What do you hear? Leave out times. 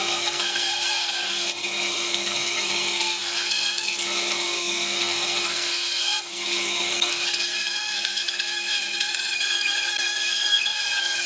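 Bandsaw with a 3/16-inch, 10 TPI wood blade cutting through a thick wooden block: a steady motor hum under the rasp of the blade in the wood. The cutting sound shifts as the work is fed round the curves.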